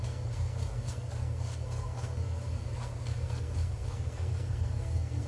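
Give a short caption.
A steady low mechanical hum runs underneath. Over it come light, irregular scratchy ticks of a small flat brush being scrubbed across carved foam stonework, dry-brushing.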